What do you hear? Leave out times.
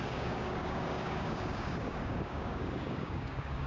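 Road traffic passing close by on a highway: a steady rush of car and van engines and tyre noise.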